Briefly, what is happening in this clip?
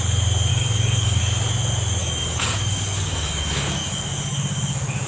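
Steady high-pitched insect chorus of the tropical forest.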